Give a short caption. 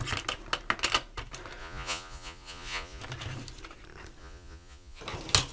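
Crinkling of a clear plastic zip bag, with light clicks and taps of small plastic diamond-painting tools (drill pen, tray, wax pot) being handled.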